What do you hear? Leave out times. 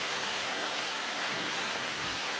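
Steady hiss of wind blowing over a riverbank, with no distinct events.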